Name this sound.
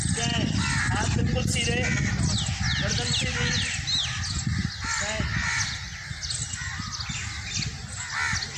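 crow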